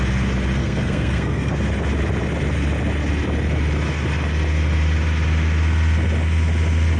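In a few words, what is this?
road train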